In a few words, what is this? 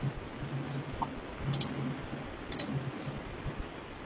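computer mouse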